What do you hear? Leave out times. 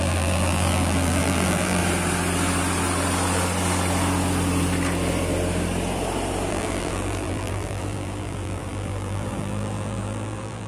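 Loaded Hino diesel truck approaching on a gravel road, its engine running steadily and growing louder.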